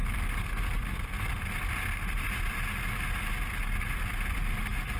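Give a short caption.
Suzuki V-Strom 650 V-twin motorcycle riding along a road, with wind rushing over the camera microphone.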